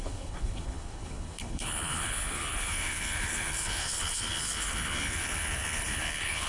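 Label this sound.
hair trimmer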